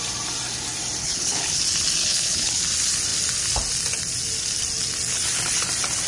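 Raw shrimp sizzling in hot oil in an aluminium sauté pan on a gas burner, a steady hiss that grows louder about one and a half seconds in. A single sharp knock sounds near the middle.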